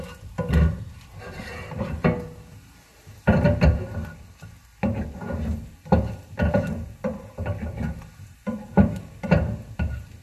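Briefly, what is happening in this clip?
A utensil stirring and scraping eggs in a frying pan, with repeated irregular scrapes and knocks against the pan over a faint sizzle of frying.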